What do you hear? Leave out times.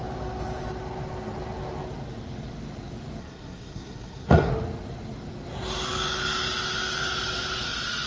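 CNC router's automatic tool change on an HSD electro spindle. Faint gantry drive hum.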